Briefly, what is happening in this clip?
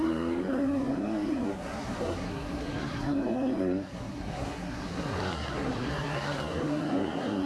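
MX2-class motocross bikes racing, their engine notes rising and falling over and over as they rev.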